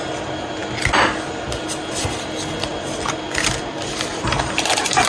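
Trading cards being gathered up and handled on a tabletop. There is a single sharp tap about a second in, then a few faint clicks, building into a quick run of card clicks and rustles near the end.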